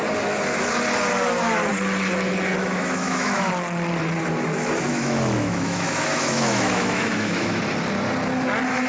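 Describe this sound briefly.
Historic saloon racing cars running at speed past the trackside, one after another. Their engines rev up and drop in pitch over and over as each car goes by and changes gear, with several engines often heard at once.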